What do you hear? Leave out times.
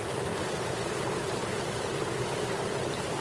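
Mountain stream rushing over and between boulders: a steady, loud wash of running water.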